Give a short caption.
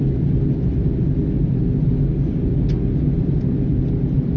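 Steady cabin roar and hum inside an Airbus A321 airliner in flight, from its jet engines and the airflow over the fuselage.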